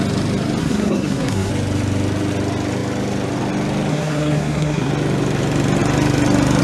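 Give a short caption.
Honda HRR216 self-propelled walk-behind mower's single-cylinder gas engine running steadily while it cuts grass.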